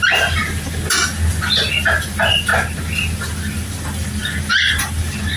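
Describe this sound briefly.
Cockatiels giving short chirps and sharp squawks in scattered bursts as they squabble over a perch.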